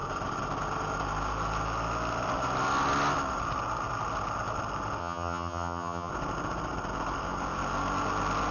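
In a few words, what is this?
motorcycle engine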